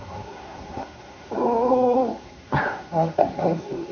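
A young Border Collie puppy growling for under a second, followed by a few shorter, broken vocal sounds.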